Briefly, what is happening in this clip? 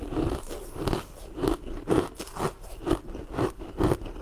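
Refrozen ice chunks being bitten and chewed close to the microphone: a steady, continuous run of crunches.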